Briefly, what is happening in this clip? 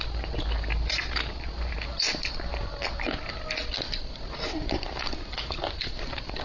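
A person biting and chewing pickled chicken feet, with many sharp, crunchy clicks at an irregular pace.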